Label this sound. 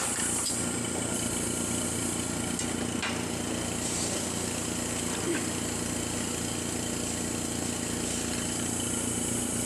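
lab equipment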